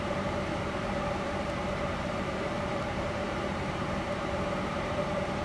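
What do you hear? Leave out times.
Steady motor hum with several constant tones, unchanging throughout.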